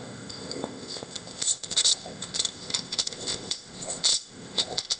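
Light, irregular metallic clicks and clinks as a steel utility blade is handled and seated into the opened zinc die-cast body of a Stanley 99E utility knife.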